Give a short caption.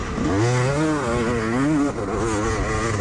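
Honda CR250 two-stroke single-cylinder motocross engine heard from on the bike, its pitch climbing and dropping again and again as the rider accelerates and backs off around a dirt track.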